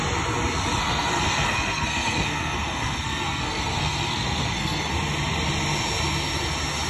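Jet engines of an Airbus A320 taxiing close by at low thrust: a steady rumble with a faint whine, easing off slightly.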